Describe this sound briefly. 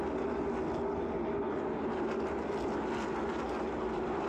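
NASCAR Cup Series stock cars' V8 engines running at racing speed around the oval: a loud, steady drone from the pack that holds without a break.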